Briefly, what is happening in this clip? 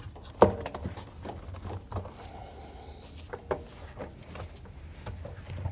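Gloved hands working a rubber washer door bellow seal onto the lip of the outer tub: soft rubbing and scattered light knocks.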